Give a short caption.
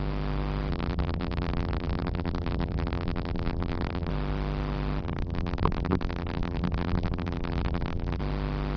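Steady electrical hum over a faint hiss, the recording's own noise from a kayak-mounted camera.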